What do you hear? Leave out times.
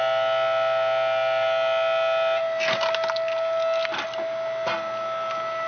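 Hydraulic log splitter running with a steady, siren-like whine.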